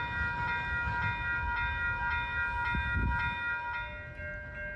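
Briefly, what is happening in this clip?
Coaster commuter train rolling away from the station.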